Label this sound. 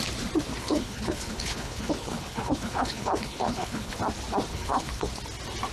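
puppy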